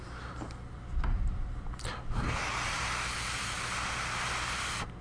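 A few soft knocks, then a steady hiss of breath blown at the LEGO NXT sound sensor for about two and a half seconds, cutting off suddenly. The blowing drives the sensor's readings up.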